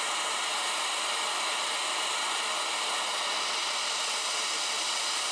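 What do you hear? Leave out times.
Gas torch flame hissing steadily as it melts silver in a ceramic melting dish.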